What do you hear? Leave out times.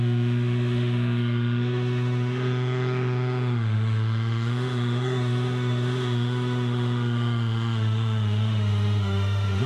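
Ford TW-25 tractor's turbocharged six-cylinder diesel running at full throttle while pulling the sled, under heavy load.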